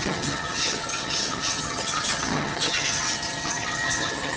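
Windshield washer system of a BMW E36 running, with fluid leaking and spraying from washer lines under the hood: a steady whine with a splashy hiss over it. The leak comes from washer lines that are not connected. A few light knocks break in.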